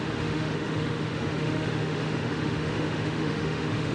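Steady mechanical drone with a constant low hum.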